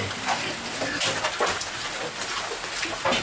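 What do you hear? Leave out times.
Domestic pigs snuffling and chewing as they feed on cassava peelings, with many short wet clicks and smacks.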